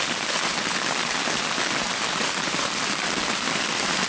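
Steady rain falling on a tarp shelter: a dense, even patter of many small drops.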